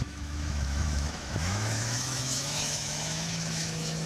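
Toyota Land Cruiser 80's engine pulling under load through deep snow: it falls away briefly about one and a half seconds in, then rises steadily in pitch as the truck drives on, over a steady hiss.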